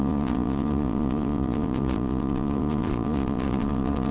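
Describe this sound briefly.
Yamaha Y15ZR's 150 cc single-cylinder four-stroke engine running steadily at cruising speed.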